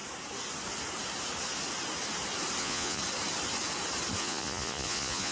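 Steady rushing of muddy floodwater where the swollen river pours into the sea, mixed with surf, growing gradually louder, with wind buffeting the microphone.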